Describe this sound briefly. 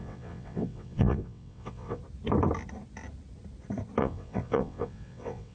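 Irregular clicks, taps and scrapes of a screwdriver and fingers working a plastic electrical connector loose on top of a car's in-tank fuel pump.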